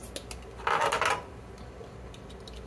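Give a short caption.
Small clicks and taps of bench work while components are desoldered from a circuit board.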